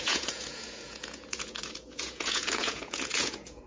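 Foil Pokémon booster pack wrapper crinkling in the hands as it is opened, in several short irregular crinkles.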